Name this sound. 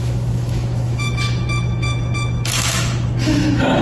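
camera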